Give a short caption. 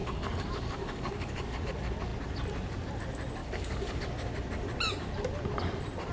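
Border collie panting with quick, even breaths close to the microphone.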